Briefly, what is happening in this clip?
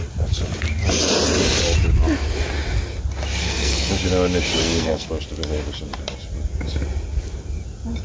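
Indistinct low voices with rustling and handling noise over a steady low rumble.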